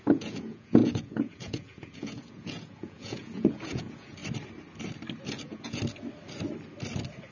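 Irregular light knocks, taps and scrapes, with one louder knock about a second in.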